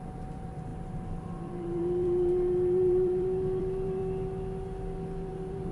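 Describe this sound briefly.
Taiwan Railway EMU700 electric train running, heard from inside the passenger car.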